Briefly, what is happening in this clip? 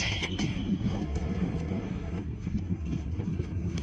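Car cabin on a rough gravel road: steady low engine and tyre rumble.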